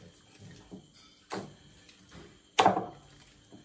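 Soft, sticky fufu dough being scooped and shaped into balls by hand in a bowl: wet squelches and slaps, the sharpest about one and a half seconds in and the loudest near three seconds in.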